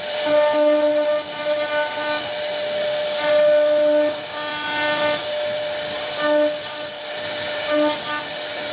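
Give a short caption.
CNC router spindle running while its bit carves wood.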